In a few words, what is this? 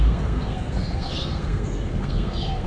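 bird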